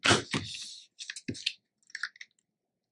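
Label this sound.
adhesive tape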